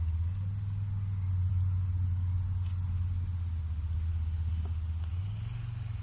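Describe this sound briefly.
A boat's motor running steadily with a low hum.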